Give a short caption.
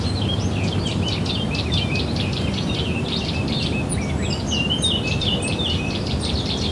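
Steady rush of a mountain stream over rocks.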